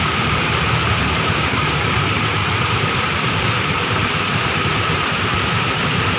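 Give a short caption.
Small natural waterfall: falling water splashing with a steady, unbroken rush.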